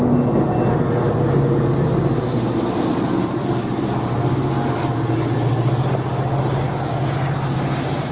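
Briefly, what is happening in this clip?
Metra bilevel commuter train with its F40PH diesel locomotive pulling away, a steady low diesel hum and rail rumble that fade as it recedes.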